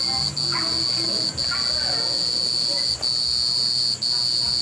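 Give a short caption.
A cricket trilling: one continuous high-pitched trill, broken now and then by short pauses.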